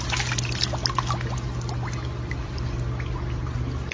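Swimming pool water trickling and lapping around a dog standing in it, with many small droplet-like plinks over a steady low hum. It all stops just before the end.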